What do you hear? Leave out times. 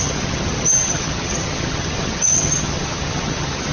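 Small birds chirping.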